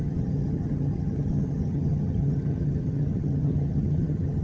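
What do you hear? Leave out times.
Cabin noise inside an Airbus A330-300 on final approach and landing: a steady low rumble of engines and airflow.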